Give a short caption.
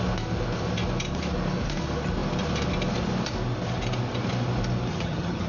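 Sharp metal clinks of a breaker bar and socket working the rear hub bearing bolts.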